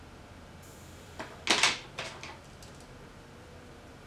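A few brief clicks and rustles from handling makeup tools near the face, bunched together a little before the middle, over faint room tone.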